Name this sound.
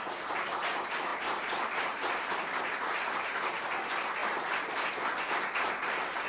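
audience applause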